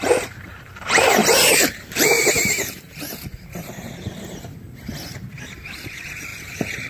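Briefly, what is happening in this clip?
Brushless electric motor of an RC buggy revving in several short bursts, its whine rising and falling in pitch, with quieter pauses between.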